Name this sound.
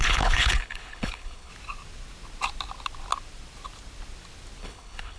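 camping stove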